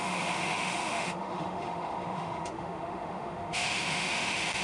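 Airbrush spraying black paint: a steady hiss of air and paint that stops about a second in and starts again near the end, set low for a light dusting of black.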